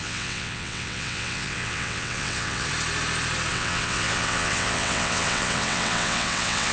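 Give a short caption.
Tractor diesel engine running steadily under load while it pulls a rotary hay rake, growing louder as it comes closer.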